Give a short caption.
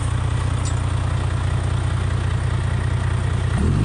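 Volvo FH truck's straight-six diesel running with its exhaust open at the opened DPF housing, blowing out soot: a steady idle.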